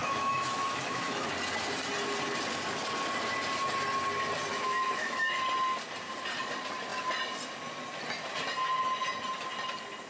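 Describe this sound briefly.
Electric tramcar running past close by on the track.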